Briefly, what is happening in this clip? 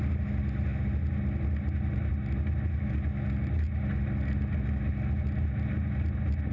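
A 250 hp Evinrude outboard running steadily at cruising speed, driving an Anytec 750 SPD aluminium boat over choppy water, heard as a loud, even drone of engine and hull noise.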